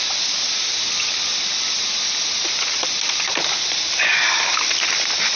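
A hooked gar splashing at the water's surface beside the boat: a few short splashes about three to four and a half seconds in, over a steady faint hiss.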